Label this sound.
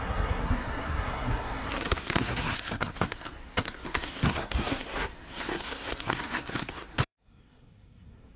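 plastic bag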